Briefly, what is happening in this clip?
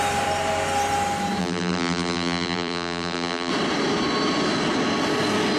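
Airliner jet engine noise at an airport: a steady rumble with several whining tones.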